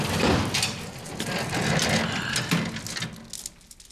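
A heavy coat rustling as it is pulled on, mixed with a run of clattering knocks.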